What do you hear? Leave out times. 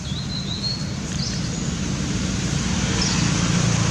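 Outdoor background: a steady low rumble, like distant road traffic, that swells and fades, with a few short, high bird chirps scattered through it.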